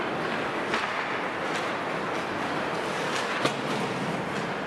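Ice hockey game sound from a rink: a steady noise of play on the ice, with a few sharp clacks of sticks and puck. The loudest clack comes a little past three and a half seconds in.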